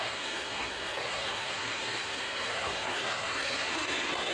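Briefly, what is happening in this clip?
Stick vacuum cleaner running steadily on a tiled floor.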